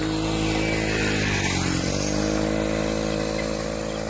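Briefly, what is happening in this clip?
A motor vehicle's engine passing on the road.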